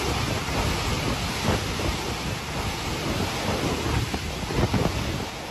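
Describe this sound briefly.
Heavy storm surf crashing against a harbour seawall, with gale-force wind buffeting the microphone in gusts.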